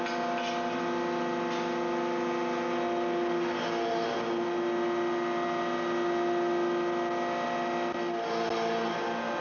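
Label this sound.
press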